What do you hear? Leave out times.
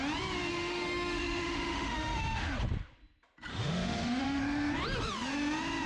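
GEPRC FPV drone's brushless motors and propellers whining, the pitch rising and falling as the throttle changes.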